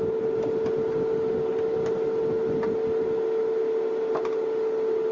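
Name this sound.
hum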